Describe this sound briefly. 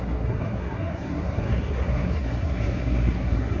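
Loaded autorack freight cars rolling past at slow speed.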